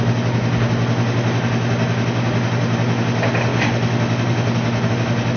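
Steady low hum of a noisy air conditioner running, likened to an aeroplane.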